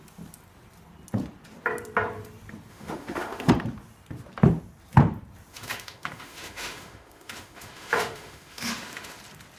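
Irregular footsteps and knocks on a timber deck, with a few short ringing clinks; the loudest thuds come in a cluster a little before the middle.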